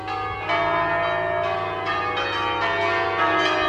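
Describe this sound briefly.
A peal of eight swinging church bells tuned in E-flat.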